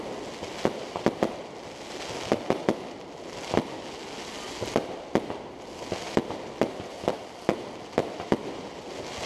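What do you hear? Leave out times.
Aerial fireworks bursting.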